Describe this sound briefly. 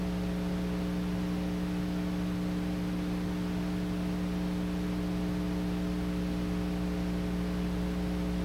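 Steady electrical mains hum with several overtones under tape hiss on a VHS tape's silent leader.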